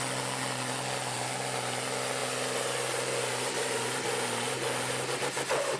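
Diesel engine of a Ford pulling tractor running hard at steady revs, under full load as it drags the weight-transfer sled.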